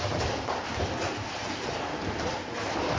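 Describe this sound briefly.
Judo sparring on mats in a large hall: irregular thuds and scuffs of feet and bodies on the mats, with indistinct voices talking in the background.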